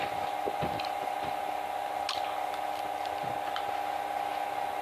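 A person eating mashed potatoes and fried chicken: soft chewing and mouth sounds with a couple of sharp clicks, over a steady hum.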